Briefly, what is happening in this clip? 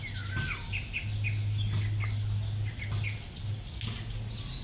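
Small birds chirping in short, high notes.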